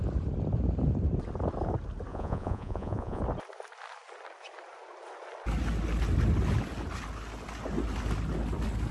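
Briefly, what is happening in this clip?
Small waves lapping and trickling over a pebble beach.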